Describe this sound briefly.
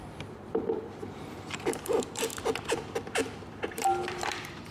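Irregular small clicks and light rattles of a hand tool working on a bracket and the plastic wiring-loom fittings on top of a Kia/Hyundai V6 engine.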